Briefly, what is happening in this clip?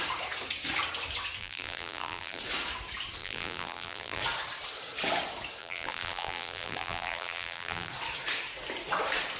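Footsteps splashing through shallow running water in a flooded mine tunnel, with the stream trickling around them.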